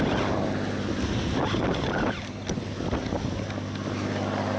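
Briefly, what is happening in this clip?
A boat motor running steadily, a constant low hum, with wind buffeting the microphone.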